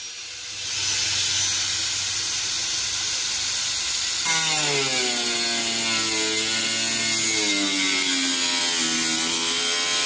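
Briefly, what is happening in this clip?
Angle grinder cutting into a car's steel floor pan. The motor spins up with a rising whine, and its pitch sags and recovers as the disc bites.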